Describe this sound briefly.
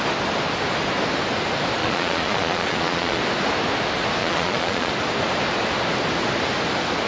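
Lower Yosemite Fall: the steady rushing noise of a large waterfall.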